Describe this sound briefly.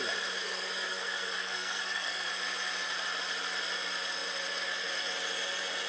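Maharaja Whiteline mixer grinder running at full speed, its small stainless-steel jar dry-grinding spice to powder.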